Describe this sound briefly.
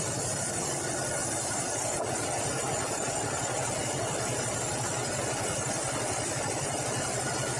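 Sawmill band saw cutting a very hard bengkirai hardwood log on the carriage.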